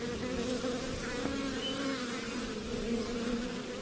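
Honey bees buzzing steadily from an open hive, a low, even hum.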